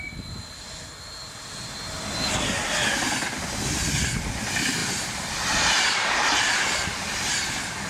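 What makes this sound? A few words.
train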